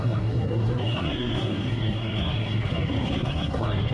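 A motor engine running with a steady low rumble, together with street noise and faint voices. A steady high-pitched tone comes in about a second in and holds for nearly three seconds.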